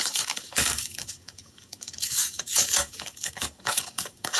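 Packaging being unwrapped by hand: irregular crinkling and tearing with scattered sharp clicks, the loudest crackle about three seconds in.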